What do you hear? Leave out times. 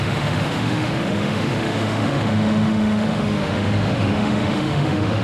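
Engines of several old pickup trucks in a demolition derby running and revving, their pitches rising and falling and overlapping over a constant noisy background.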